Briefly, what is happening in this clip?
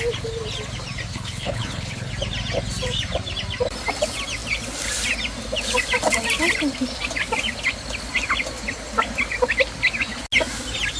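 Chickens clucking, with many short clicks and ticks throughout.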